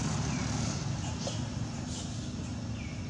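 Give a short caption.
Steady low engine-like hum.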